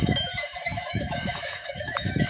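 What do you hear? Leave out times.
Many livestock bells on a grazing flock of sheep and goats, clinking and ringing without a break. Irregular low rumbling bumps on the microphone run underneath.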